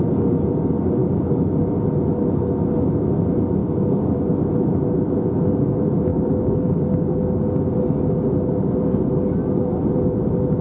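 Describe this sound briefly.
Steady in-flight cabin noise of an Airbus A321-231 heard from a window seat over the wing: a rush of airflow with the drone of its IAE V2500 engines.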